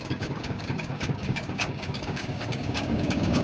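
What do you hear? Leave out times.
Flattened-rice (chura) making machine running: a steady low engine drone under a fast, irregular patter of clicks from the pressing mechanism and grain.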